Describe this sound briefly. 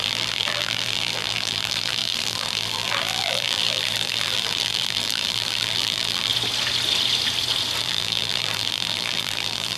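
King mackerel steaks frying in hot oil in a pan: a steady sizzle with fine crackling and a low hum underneath.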